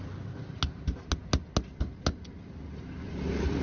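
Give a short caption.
Sharp metal-on-metal taps of a steel rod worked into the slots of an electric motor's stator, in several quick runs of taps, over a low steady rumble.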